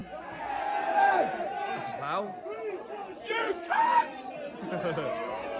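Football crowd in the stands, many voices shouting and chattering at once, with a few loud shouts close by, the loudest just after the start and about three and a half seconds in.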